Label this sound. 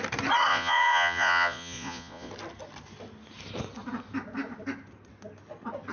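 rooster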